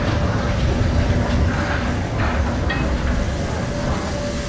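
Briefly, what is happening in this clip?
AD60 class Beyer-Garratt steam locomotive 6029 rolling slowly past along the platform.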